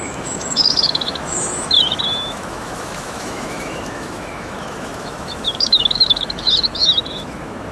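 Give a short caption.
Steady breeze through grass and leaves.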